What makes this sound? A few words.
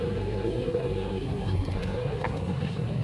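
engine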